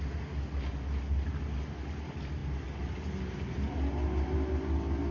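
Motorboat under way: a steady low engine drone with wind and water noise rushing past the hull. About three and a half seconds in, an engine note rises and then holds steady.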